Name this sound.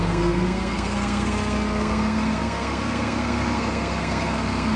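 diesel engine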